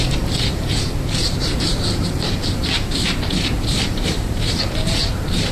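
Silicone pastry brush swishing and dabbing over a thin pastilla sheet as melted butter is spread on it: soft, quick brushing strokes, about two to three a second.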